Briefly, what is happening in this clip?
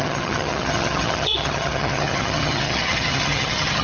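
Ducati Scrambler Sixty2's air-cooled L-twin running through its stock exhaust.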